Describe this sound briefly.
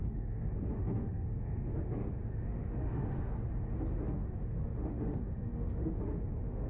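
Interior running noise of an E531-series electric train in a motor car: a steady rumble of wheels on rail with irregular clicks and knocks from rail joints. Over it sit faint whining tones that drift slowly in pitch as the speed changes.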